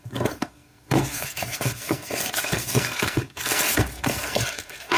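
Packaging being handled on a table, with paper manuals and the foam insert of a cardboard box moved about. Steady rustling and scraping with many light knocks, starting about a second in, and a sharper knock at that point and another near the end.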